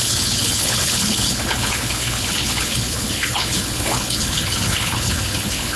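Kitchen faucet running into a sink as hands are washed. The flow stops about a second in, leaving a few faint clinks and splashes.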